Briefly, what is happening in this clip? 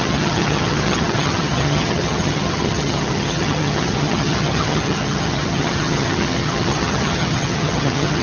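White water of a fast mountain stream rushing over boulders, a steady, unbroken rush.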